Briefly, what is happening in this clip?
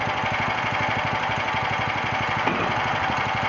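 Small gasoline engine of a homemade bandsaw mill running steadily at an even pitch.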